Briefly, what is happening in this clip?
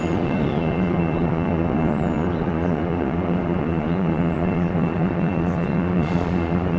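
A pair of CN diesel locomotives hauling loaded freight cars, engines running and wheels rolling on the rails, slowly fading as the train moves away. A thin, steady high tone runs through it.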